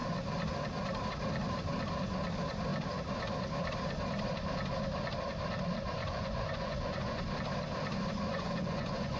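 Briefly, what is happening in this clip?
Steam locomotive No. 92.2271, a 1919 Krauss engine, running steadily along the line: a continuous rumble of the engine and wheels on the rails with a steam hiss over it.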